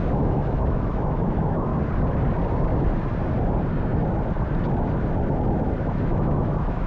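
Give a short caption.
Wind rushing over an action camera's microphone while riding a bicycle.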